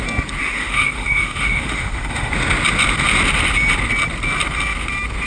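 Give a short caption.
Airflow of paraglider flight rushing over the microphone, rising and falling, with a variometer's short repeated beeps coming and going in stretches as the glider climbs in weak thermal lift.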